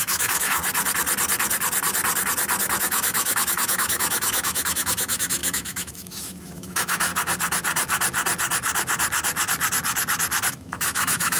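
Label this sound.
pencil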